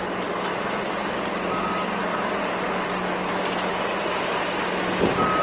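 Heavy construction machinery running with a steady engine hum. A short high beep sounds about one and a half seconds in and again near the end, typical of a machine's warning alarm, and a low thump comes shortly before the end.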